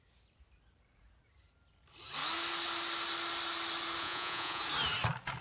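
Cordless drill with a spade bit boring a hole in the wall of a plastic five-gallon bucket: it starts about two seconds in, runs at a steady pitch for about three seconds, then dips in pitch and stops. A few sharp knocks follow.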